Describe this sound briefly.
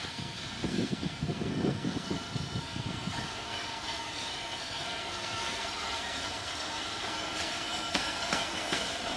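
Class 66 diesel freight locomotive 66147, with its EMD two-stroke V12 engine running, moves slowly past with a train of flat wagons loaded with concrete sleepers.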